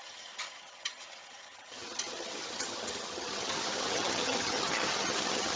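Breadcrumb-coated potato and chicken cutlets shallow-frying in medium-hot oil in a pan. The sizzle is faint at first, with a few light clicks, then about one and a half seconds in becomes a louder, steady sizzle that keeps building.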